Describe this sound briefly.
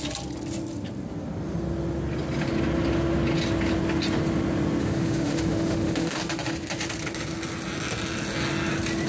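Cat 308E mini excavator running and working.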